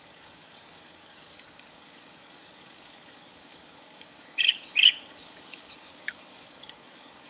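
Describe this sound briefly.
Insects chirping in rapid pulses over a steady high buzz, with a few short bird calls.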